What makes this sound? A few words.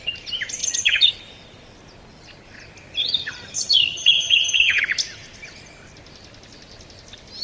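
bird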